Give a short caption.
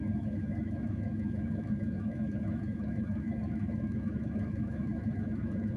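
Steady low rumble of an idling motor vehicle, with a faint steady high whine over it.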